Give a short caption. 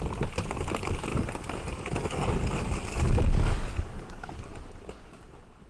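A tree stump blown apart by an explosive charge. A dense crackling noise comes first.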